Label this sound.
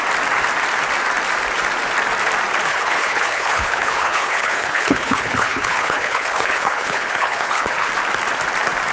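audience applause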